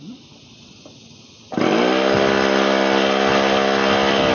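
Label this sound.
electric starter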